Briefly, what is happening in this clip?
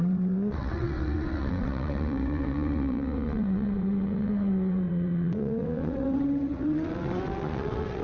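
Racing sport motorcycles at full throttle, engine pitch climbing and dropping with the gear changes.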